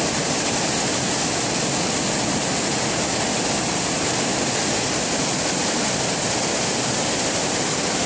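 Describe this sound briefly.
River water pouring over a low dam spillway into churning white-water rapids: a steady, loud rushing of falling water.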